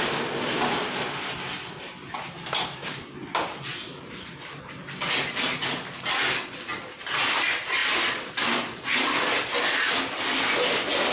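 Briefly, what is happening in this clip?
Mason's trowel scraping and smoothing wet cement mortar on a concrete counter slab, in repeated irregular strokes.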